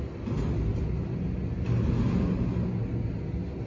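Heil Half/Pack Freedom front-loader garbage truck's diesel engine running and revving as the truck pulls forward, louder from about two seconds in. Two brief sharp sounds stand out, about half a second and two seconds in.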